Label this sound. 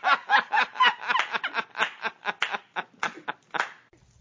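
laughter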